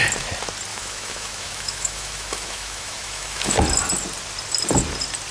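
Soft knocks and scuffs of a man moving low on hands and knees, with two clearer knocks about four and five seconds in, over faint room hiss.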